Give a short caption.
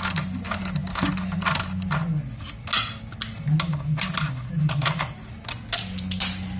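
Socket ratchet clicking and steel tools clinking against metal, in irregular runs of short clicks.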